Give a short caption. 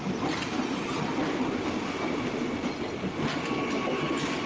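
Soekarno–Hatta Airport Railink electric train passing close by.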